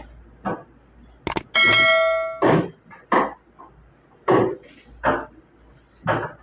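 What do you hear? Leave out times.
A metal tool knocking and clinking against a washing machine's plastic tub.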